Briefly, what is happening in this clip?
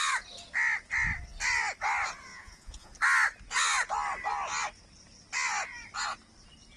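A flock of house crows cawing, many short harsh calls overlapping with hardly a pause.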